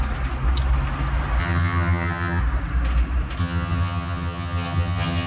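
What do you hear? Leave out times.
Car engine idling with a steady low hum, heard from inside the cabin, with scattered light clicks over it.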